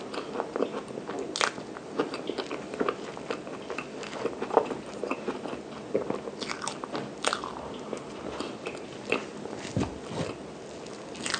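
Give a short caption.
Close-miked eating of chocolate cream cake: soft chewing and wet mouth sounds, broken by irregular sharp smacking clicks.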